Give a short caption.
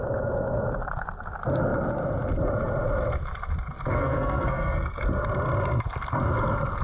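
Muffled underwater sound from a camera in a waterproof housing: water rushing past.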